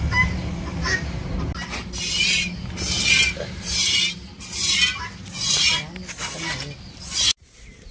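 Cow being milked by hand: squirts of milk hissing into a vessel in a steady rhythm, about one a second.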